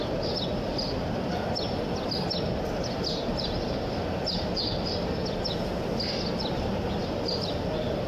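Steady hubbub of a large crowd of pilgrims, with frequent short, high chirps of small birds above it.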